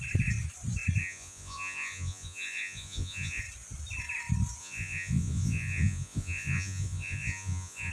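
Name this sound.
chirping call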